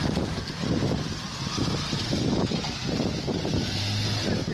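Engine of a moving vehicle running, heard from on board, with wind buffeting the microphone.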